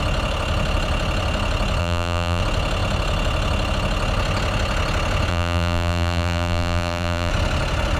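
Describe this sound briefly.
A vehicle's engine running slowly, heard from inside the cabin.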